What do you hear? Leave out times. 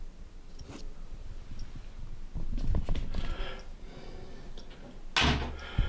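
Handling noise from a camera being carried and moved about: small bumps, rustles and scattered clicks over a low rumble.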